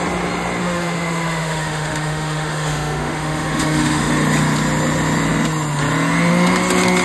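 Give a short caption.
Centrifugal electric juicer motor running with a steady whir.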